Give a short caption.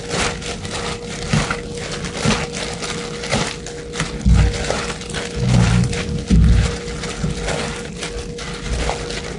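Thin plastic disposable glove crinkling and rustling continuously as a gloved hand mixes noodles with sauce in a small aluminium pot. A few low thumps come through, and a faint steady hum runs underneath.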